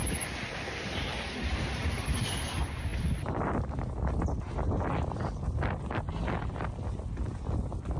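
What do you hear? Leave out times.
Wind buffeting a handheld phone's microphone while running.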